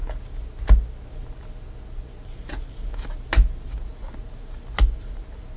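A stack of glossy baseball cards being flipped through by hand, each card slid off the stack with a sharp click or snap. Four louder clicks come at uneven intervals, with fainter card ticks between them.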